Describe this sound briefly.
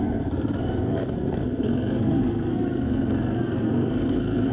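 Off-road dirt bike engine running continuously while riding a wooded single-track trail, at a steady level throughout.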